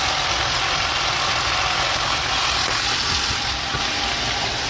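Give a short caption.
Chopped cabbage and carrot sizzling in a frying pan while stirred with a wooden spoon.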